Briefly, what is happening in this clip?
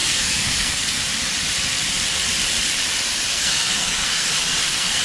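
Steady in-flight noise of a flexwing microlight trike: an even rush of wind and hiss with a faint, steady engine drone underneath.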